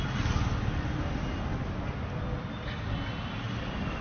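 Busy city street traffic: motor vehicles running past in a steady low rumble.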